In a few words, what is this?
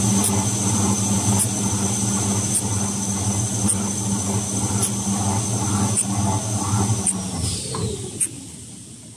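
paper machine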